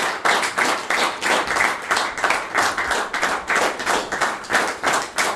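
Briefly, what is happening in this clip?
Audience applauding. A few scattered claps come first.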